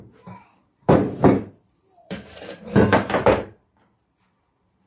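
A metal tray knocking and clattering as it is set down on an electric stove top: a sharp knock at the start, then two bunches of knocks and scrapes about a second and three seconds in.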